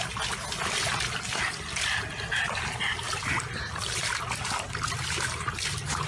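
Water splashing and sloshing in a plastic tub as a dog moves about in it, with a few short dog whines around the middle.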